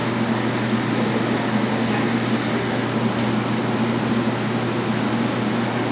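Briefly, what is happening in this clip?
Steady background hiss with a constant low hum, even throughout with no distinct sounds standing out.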